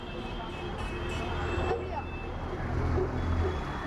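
Street traffic noise, with a vehicle engine running close by; its low hum grows stronger in the second half, over faint background voices.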